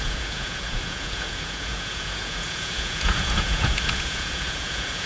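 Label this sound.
wind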